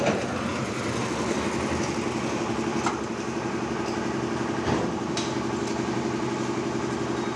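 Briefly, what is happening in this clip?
A handful of sharp knocks as the concrete lift bucket is tipped and emptied into a trolley.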